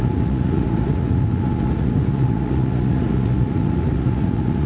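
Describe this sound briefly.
Steady cabin noise inside a Boeing 787-9 airliner: an even, low rush of engine and airflow noise with a faint, steady whine-like tone riding above it, unchanging throughout.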